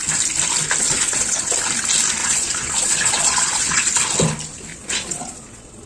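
Water tap running into a ceramic washbasin, splashing over cloth face masks rinsed by hand under the stream. The tap is shut off a little under four and a half seconds in, leaving only faint handling sounds.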